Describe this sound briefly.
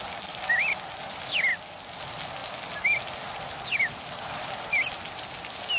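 Steady rain with a cardinal calling over it.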